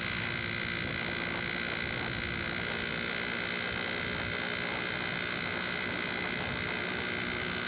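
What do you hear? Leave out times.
Suzuki RC80 motorcycle's two-stroke engine running at a steady pitch while ridden at an even speed, with wind noise on the microphone.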